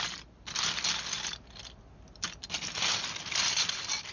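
Loose plastic LEGO bricks clattering and rattling as a hand rummages through a large pile of them, in bursts with a short lull about two seconds in.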